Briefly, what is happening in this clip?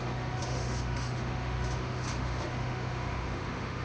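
Sausages sizzling in a frying pan on a Coleman camp stove, over the steady hiss and low rumble of its burners.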